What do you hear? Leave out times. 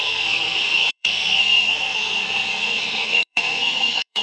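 JinXinDa 325 toy RC helicopter flying: its small electric motors and rotor blades give a steady high-pitched whine whose pitch wavers slightly as it manoeuvres.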